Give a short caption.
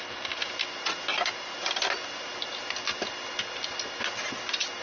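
Irregular small clicks and clinks of hand work on a circuit board in a plastic enclosure, as a clip lead and pliers are handled.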